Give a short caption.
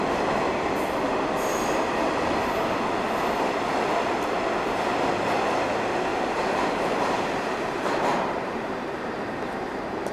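Vintage St. Louis Car Co. R33 and R36 New York City subway train running through the station without stopping: a steady rumble of wheels on the rails.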